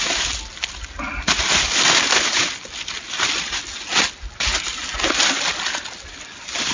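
Black plastic bag rustling and crinkling in irregular bouts as a deer quarter is lowered into it and the bag is gathered around the meat.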